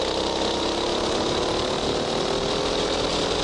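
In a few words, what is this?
go-kart engine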